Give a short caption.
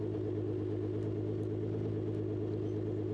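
Nissan GT-R R35's twin-turbo 3.8-litre V6 idling at a steady, unchanging engine speed through its quad exhaust.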